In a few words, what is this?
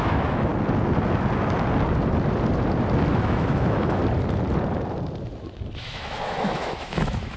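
wind noise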